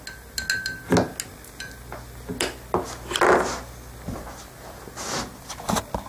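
Handling noise on a workbench: a small wet linear servo and its wires are lifted out of a glass mug of water, with scattered clicks and knocks against the glass and bench top. The loudest knock comes about three and a half seconds in, and there is a short hiss near the end.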